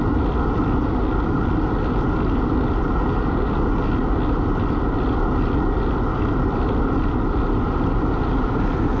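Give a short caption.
Steady, loud wind rushing over the microphone of a handlebar-mounted camera on a road bike riding at speed.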